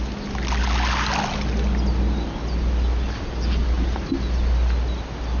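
A baiting spoon of carp groundbait swung out over a pond, giving a short rushing swish about half a second in. A steady low rumble runs underneath.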